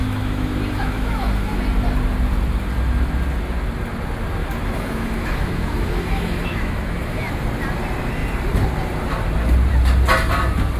Shida Rd., Da’an Dist., Taipei City - SoundWalk
Daan District, Taipei City, Taiwan, 7 December